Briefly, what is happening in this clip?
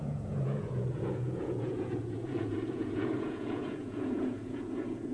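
Twin radial-engine Douglas A-26 Invader flying low past, its engines and propellers making a pulsing drone.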